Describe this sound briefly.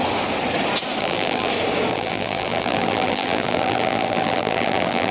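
Lanson GT2-LS360B thin-wall injection moulding machine cycling, moulding 1000 ml containers four at a time.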